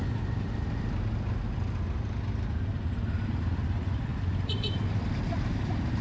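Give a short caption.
Steady low engine rumble with road and wind noise while riding through city traffic in a motorbike-drawn tuk-tuk.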